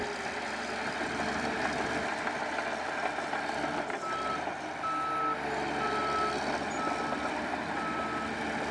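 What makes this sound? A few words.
heavy machinery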